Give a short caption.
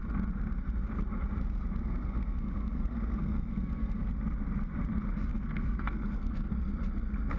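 Steady rush of wind on the microphone and tyre noise on asphalt from a bicycle coasting fast downhill on a paved road.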